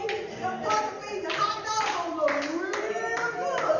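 Hand claps, roughly one to two a second, over a voice calling out with sweeping pitch that dips low and rises again in the middle.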